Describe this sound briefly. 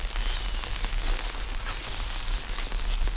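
Light rain patter and rustling of vegetation, over a low, uneven rumble.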